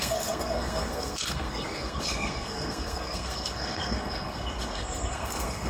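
Open-field background noise with a few faint bird chirps and a single sharp click about one and a half seconds in.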